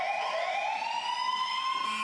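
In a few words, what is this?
goal horn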